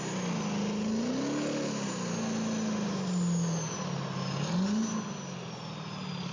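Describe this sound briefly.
Duramax 6.6 L turbo-diesel V8 in a lifted mud truck revved several times in a row, with a high turbo whistle rising and falling along with the engine.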